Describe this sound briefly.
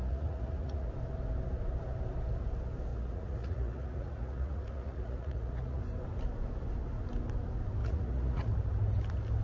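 Steady low rumble of distant motor traffic with a faint engine hum, and a few faint ticks.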